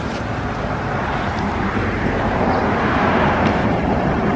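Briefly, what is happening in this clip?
A vehicle passing by.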